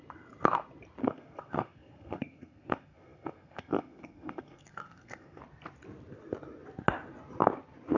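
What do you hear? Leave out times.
Close-up biting and chewing of a white substance.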